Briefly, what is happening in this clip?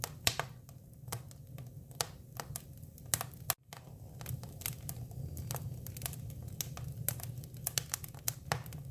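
Hinoki cypress wood burning in a fire, crackling with frequent sharp snaps and pops over a steady low hum.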